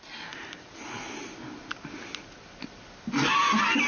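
A soft breathy exhale in a quiet pause, then wheezy laughter breaking out near the end.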